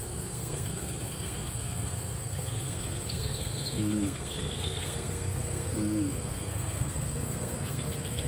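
Outdoor ambience at the water's edge: a steady low rumble under a continuous high-pitched insect drone, with scattered short bird chirps and two brief low hums about three and a half and five and a half seconds in.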